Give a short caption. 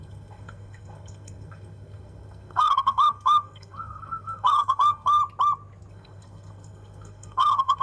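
Zebra dove (perkutut) singing.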